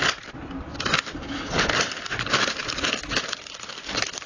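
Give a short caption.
Close-up crinkling and rustling of plastic bags and paper packaging handled by hand, with many small clicks and taps of items being moved and packed.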